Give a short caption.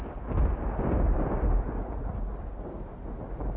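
Thunderstorm.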